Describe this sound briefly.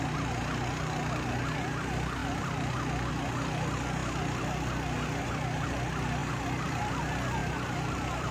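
Fire truck sirens sounding together: a fast warbling yelp runs without pause.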